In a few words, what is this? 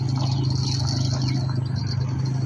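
excavator engine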